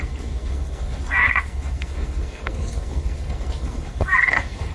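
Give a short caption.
A tree frog calling in the rain.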